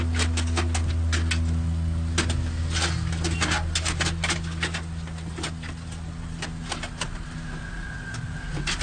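An ATX power supply unit being fitted into a steel PC case: scattered knocks, clicks and scrapes of the metal box against the chassis. A steady low hum underneath fades about halfway through.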